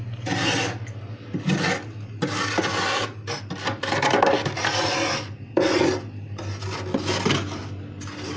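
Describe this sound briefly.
Steel spatula scraping soft built-up freezer frost.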